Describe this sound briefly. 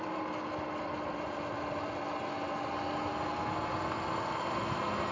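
Sur-Ron X electric dirt bike riding along a paved path: a motor and drive whine whose pitch slowly rises and falls with speed, over steady tyre and wind noise.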